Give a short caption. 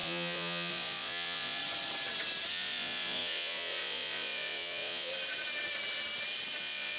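Angle grinder running and grinding heavy rust off a steel leaf spring: a steady high whine that shifts slightly in pitch as the disc is pressed along the metal.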